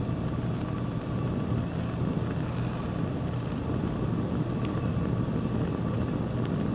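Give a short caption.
Lit Bunsen burner running steadily with a low rumble, with a faint steady high tone above it.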